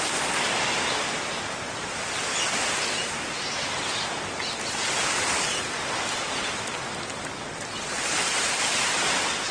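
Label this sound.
sea waves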